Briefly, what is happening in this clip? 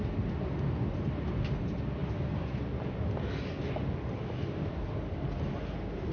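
Steady low rumbling ambience of an underground railway station, with a few faint ticks and no clear rise or fall.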